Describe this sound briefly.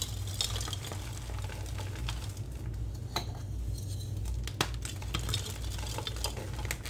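Homemade gym chalk reform blocks (gym chalk, cornstarch, acetone and citric acid) being crushed in the hands, crunching and crumbling with crisp crackling snaps.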